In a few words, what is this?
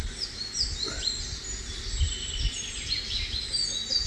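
bird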